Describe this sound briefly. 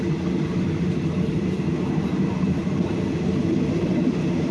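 Passenger train running on the line, heard on board from its rear car: a steady rumble of wheels on rail.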